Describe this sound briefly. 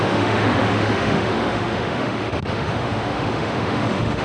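Engines of an Airbus A320neo jet airliner running as it rolls along the runway: a steady rumble with a faint low hum.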